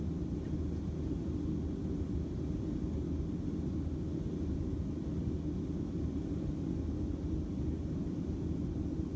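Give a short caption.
Steady low drone inside the cabin of a Boeing 737-700 in flight: its CFM56-7B turbofan engines and the airflow over the fuselage, heard from a window seat over the wing.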